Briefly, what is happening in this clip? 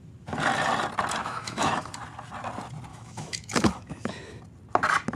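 Clear plastic blister packaging crinkling and scraping as it is handled.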